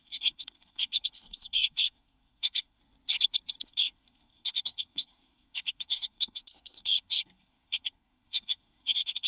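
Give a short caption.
Blue tit nestlings close to fledging, calling from inside a wooden nest box: rapid, high-pitched chirping in bursts.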